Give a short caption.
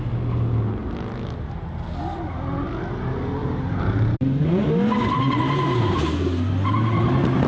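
Drift cars, among them an orange Toyota Supra, with their engines revving hard up and down over and over as they slide, and tyres skidding.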